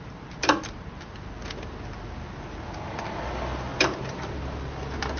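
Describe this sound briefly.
A few sharp metallic clicks and clinks from a 10 mm wrench being fitted and turned on a bolt on a diesel generator engine.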